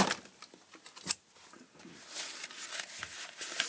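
A light tap just after the start and a sharper click about a second in, then a sheet of paper rustling as it is brought across the bench, getting louder near the end.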